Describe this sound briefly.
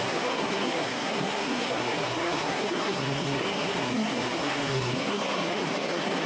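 Miele S7510 bagged upright vacuum cleaner running steadily as it is pushed back and forth over carpet, its pitch wavering slightly.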